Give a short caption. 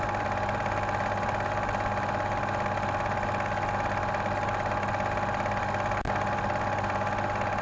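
Film projector running with a steady mechanical whir and clatter.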